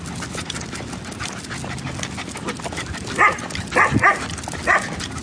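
A dog giving four short barks in the second half, three of them close together.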